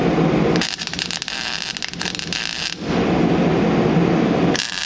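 Welding arc crackling as tack welds are laid on a sheet-metal rocker panel: a tack of about two seconds starting about a second in, and another starting near the end. A steady low rushing noise fills the gaps between them.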